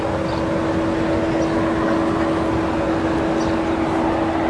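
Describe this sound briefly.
2017 Škoda Rapid's 1.6 MPI four-cylinder engine idling: a steady hum with one constant droning tone.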